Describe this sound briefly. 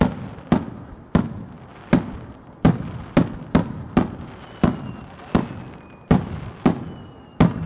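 Starmine fireworks display: aerial shells bursting in quick succession, about twenty sharp bangs each trailing off in echo.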